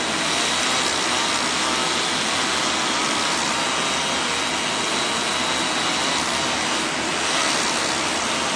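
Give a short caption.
Heavy equipment engine running steadily, heard as a loud, even rushing noise.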